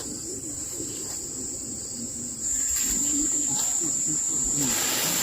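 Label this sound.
insects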